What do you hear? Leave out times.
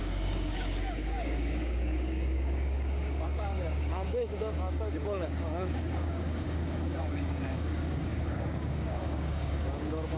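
A steady low engine rumble from a truck and ferry at the loading ramp, with scattered shouting voices over it.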